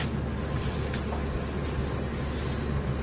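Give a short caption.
Silk sarees being handled.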